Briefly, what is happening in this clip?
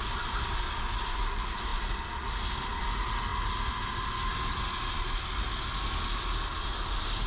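Go-kart engine running at racing pace, its note rising and falling with the throttle through the corners, heard from a helmet-mounted camera with a heavy low rumble on the microphone.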